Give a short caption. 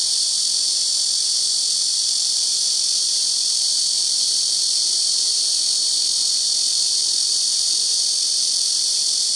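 Blackish cicada (Cryptotympana atrata) calling.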